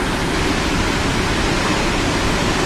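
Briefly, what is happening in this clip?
Heavy ocean surf breaking and washing over a rocky shore: a steady, deep rumble of churning water with no single wave crash standing out.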